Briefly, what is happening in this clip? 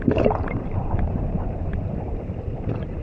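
Fast creek current rushing steadily over a shallow riffle.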